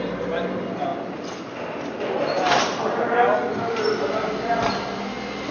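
Indistinct voices of people talking at a distance, loudest about two and a half seconds in, over a steady low hum.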